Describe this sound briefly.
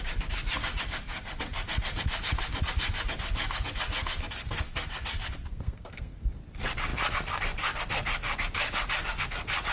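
Hand sanding of a painted steel door with sandpaper on a sanding block: quick back-and-forth scraping strokes, taking the paint down to bare metal.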